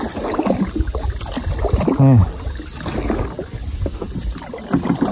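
Wooden paddle working a small boat through calm water: irregular dips, splashes and knocks of the shaft. A brief voice-like exclamation about two seconds in is the loudest sound.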